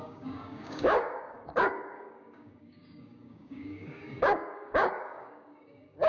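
A dog barking: six sharp barks in three pairs, about half a second in, in the middle and near the end.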